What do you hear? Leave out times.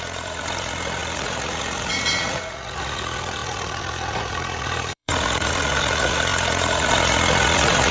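Tractor engine idling steadily, with a few abrupt shifts in pitch and loudness and one brief dropout, as where separate recordings are joined.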